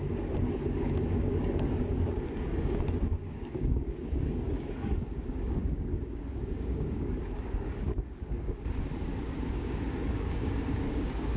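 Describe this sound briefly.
Wind buffeting the microphone of an action camera on a moving racing bicycle: a steady, dense rumble that dips briefly a few times.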